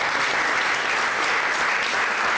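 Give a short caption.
Audience applause, many hands clapping together; it starts suddenly and holds steady.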